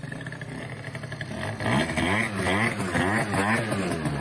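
Aprilia scooter's 70cc two-stroke engine, fitted with a new 24 mm carburettor, running at idle and then blipped in quick revs, about two a second, from about two seconds in.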